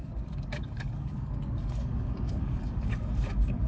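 Low steady rumble of a car heard from inside its cabin, with a few faint clicks and handling noises from eating a takeout meal.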